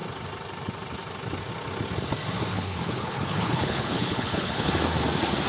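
Vehicle engine running close to its exhaust pipe, rising in speed about one and a half seconds in and held there as it is revved.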